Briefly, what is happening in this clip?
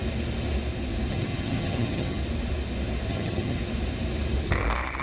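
Loud, steady cockpit noise of an A-10 Thunderbolt II in flight: its twin TF34 turbofans and the rush of air, with a steady whine over the top.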